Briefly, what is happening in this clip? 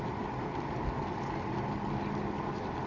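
Steady cabin rumble and hum inside a Boeing 737 MAX 8 as it moves off its stand on the ground.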